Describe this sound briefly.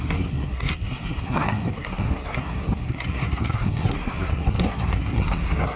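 Wind rushing over an action camera's microphone on a fast mountain-bike descent, with the clatter of the bike on a rocky dirt trail: tyres on loose stone, chain slap and frequent knocks.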